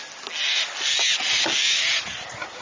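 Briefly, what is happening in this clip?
A string of sharp, irregular knocks and clicks, a dozen or more.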